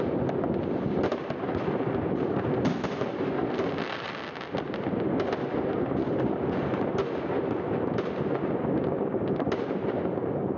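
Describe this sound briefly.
Many fireworks going off at once: a continuous wash of overlapping bangs and crackling from rockets and firecrackers, with many sharper single bangs standing out from it.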